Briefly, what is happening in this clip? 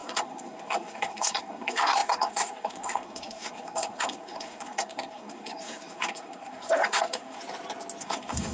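Chopsticks and a metal fork clicking and scraping on ceramic plates while noodles are eaten: many short, irregular clinks with quiet gaps between.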